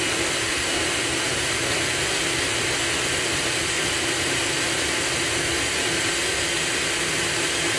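Food processor running steadily, its blades chopping sun-dried tomato pesto in oil, a loud even whir with a steady hum.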